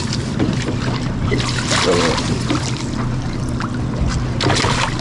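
A boat's motor running with a steady low hum at slow trolling speed. A few short, sharp noises come about four and a half seconds in.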